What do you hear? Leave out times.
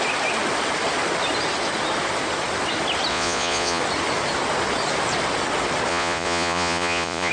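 Small waterfalls and an alpine brook running steadily.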